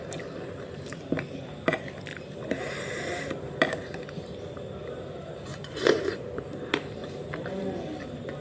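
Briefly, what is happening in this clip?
Close-up eating sounds: chewing spoonfuls of rice and soup.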